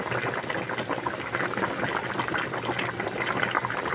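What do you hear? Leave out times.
A pot of chicken soup with vegetables at a rolling boil: a steady, dense bubbling and popping of the broth.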